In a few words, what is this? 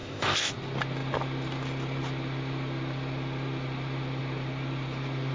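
nail gun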